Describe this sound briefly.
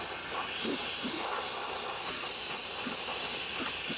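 Pressure washer wand with a wet-sandblasting adapter spraying a jet of water and sand against a steel pickup truck frame, stripping the old coating: a steady hiss with a few scattered light knocks.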